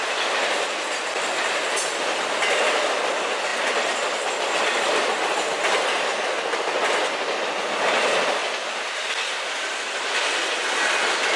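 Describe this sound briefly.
Double-stack container train's well cars rolling past, a steady loud rush of steel wheels on rail with repeated clicks as the wheels cross rail joints.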